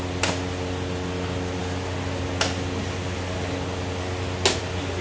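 A steady mechanical hum with a handful of sharp clicks at uneven moments, the clacks of chess pieces and clock buttons on the wooden tables.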